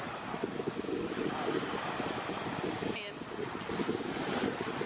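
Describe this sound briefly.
Wind buffeting the microphone.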